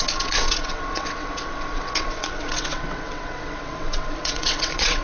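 Trading card packs being handled on a table: scattered light clicks, taps and rustles, with a sharper knock near the end.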